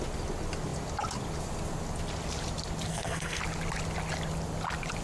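A hooked crappie splashing at the water's surface as it is reeled in beside the boat: a few short, sharp splashes, the loudest about three seconds in and near the end, over a steady low hum.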